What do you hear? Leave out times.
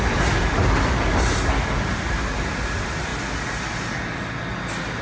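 NYC subway D train, an R68 stainless-steel car set, pulling into an underground station. A heavy rumble of wheels on rail rises and stays loud with a few sharp high noises as it brakes.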